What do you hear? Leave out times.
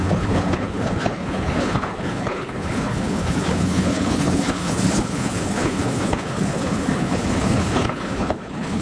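BR Standard Class 2MT 2-6-0 steam locomotive No. 78022 gives a short whistle and pulls away with its train.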